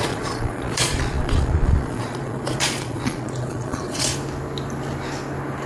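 A metal spoon and fork clicking and scraping against a plastic bowl while scooping up noodles: three sharp clicks spread a second or two apart, with a few soft low thuds between the first two.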